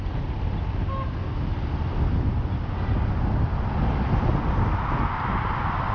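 City road traffic: a steady low rumble of vehicles. A louder hiss builds up over the last couple of seconds as a vehicle draws near.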